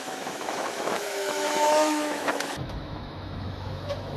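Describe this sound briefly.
Street traffic.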